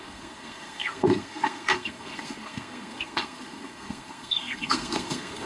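A plastic bucket set down with two sharp knocks about half a second apart, while birds give a few short, downward-sweeping chirps.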